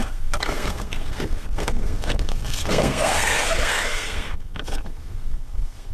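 A ribbed fabric van window cover being handled and pulled away from the window: a run of clicks and rustles, then a longer sliding swish about two and a half seconds in, with a few more clicks after.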